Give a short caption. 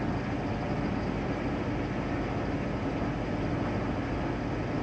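Domestic cat purring as it kneads.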